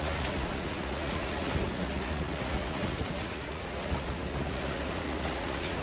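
Steady wash of wind and sea around a sailing catamaran's helm station, with wind buffeting the microphone.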